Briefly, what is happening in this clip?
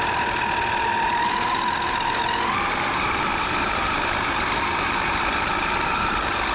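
1/8-scale electric RC truggy driving over a wet road, heard from a camera on board: its motor whines, rising and falling in pitch with the throttle, over tyre and road noise.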